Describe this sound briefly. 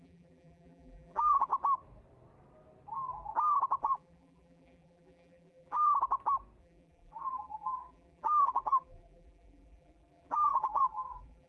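Zebra dove (perkutut) cooing.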